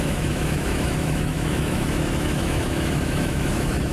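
Motorcycle engines running steadily while riding along, with wind rumbling on the microphone.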